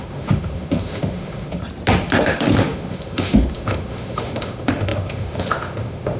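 A puppy playing with a rubber chew toy on a mat: scattered light taps and clicks of teeth, claws and toy. A louder cluster of knocks comes about two to three seconds in, followed by a single dull thump.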